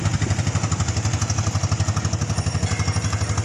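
A fishing trawler's diesel engine running steadily, with a low, rapid, even beat.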